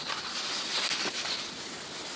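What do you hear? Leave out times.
Hands handling a plastic maggot feeder: light rustling and small clicks.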